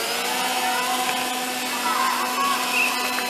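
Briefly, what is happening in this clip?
Small quadcopter drone's propellers whining steadily as it hovers and manoeuvres.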